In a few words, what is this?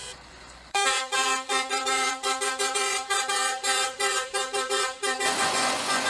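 truck air horn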